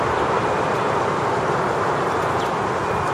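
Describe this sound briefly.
Steady outdoor background noise: an even rush with a few faint ticks.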